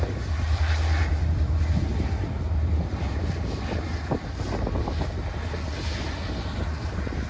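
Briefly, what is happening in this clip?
Kansas City Southern diesel freight locomotive and its tank cars passing: a loud, steady low engine rumble with wheels running on the rails.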